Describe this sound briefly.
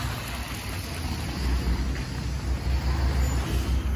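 Trolleybus pulling in at a stop.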